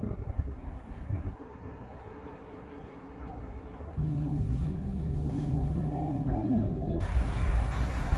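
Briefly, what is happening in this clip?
Street ambience in several short cuts of traffic noise.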